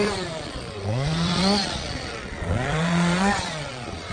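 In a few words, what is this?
chainsaw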